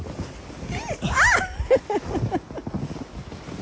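A woman's high laughing squeals that rise and fall in pitch, the loudest about one and a half seconds in, over close rustling and crunching of snow and snowsuit fabric as she moves about in deep snow.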